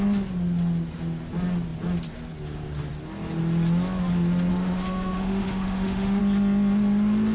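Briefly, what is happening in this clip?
Rally car engine heard from inside the cockpit, revving hard and changing gear, its pitch climbing and dropping in steps.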